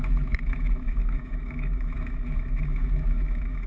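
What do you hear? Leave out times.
Mountain bike wheels ploughing through deep floodwater, with continuous splashing and churning. The sound is picked up close by a camera mounted on the handlebars.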